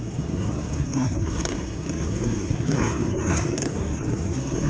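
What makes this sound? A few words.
dirt bike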